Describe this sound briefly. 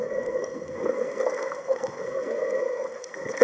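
Muffled underwater sound from a camera held below the surface: steady gurgling water, with scattered sharp knocks and clicks.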